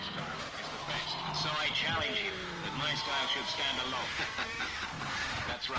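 Hardtek mix in a passage of sampled sounds: wavering, swooping pitch glides layered with a voice-like sample.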